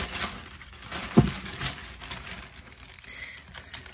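Plastic polybag crinkling and rustling as a hat is pushed into it, with a single knock about one and a half seconds in.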